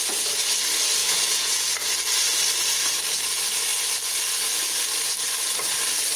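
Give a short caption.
Chopped onion and garlic sizzling steadily in hot oil in a frying pan: the aderezo base frying.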